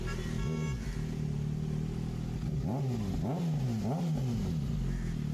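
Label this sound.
motorcycle engine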